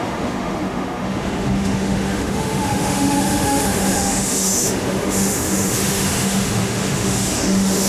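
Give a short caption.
Comeng electric suburban train running past along the platform: a steady electrical hum under wheel and rail noise.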